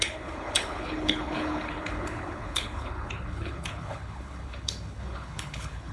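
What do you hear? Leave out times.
Biting and chewing slices of green, unripe mango: many sharp crunches from the bites, with the chewing between them.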